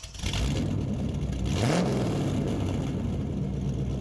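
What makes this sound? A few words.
car engine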